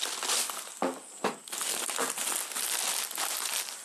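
Clear plastic packaging being handled and pulled off a boxed stand: irregular crinkling and rustling, with a few sharp crackles.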